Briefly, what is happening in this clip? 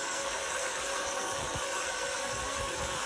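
Filabot filament extrusion line and spooler running while winding filament: a steady machine hum and hiss with a few constant whining tones, and irregular low bumps.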